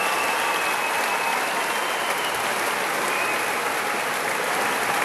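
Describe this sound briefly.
Large audience applauding steadily.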